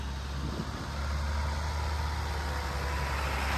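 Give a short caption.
Large diesel farm tractors, one pulling a tanker trailer, driving slowly past close by with a steady low engine note.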